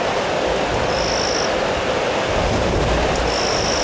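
High wind blowing over the outdoor microphone in a duststorm, a steady rushing hiss, with gusts buffeting the microphone in low rumbles from about halfway in. A short, thin, high note sounds twice, about two seconds apart.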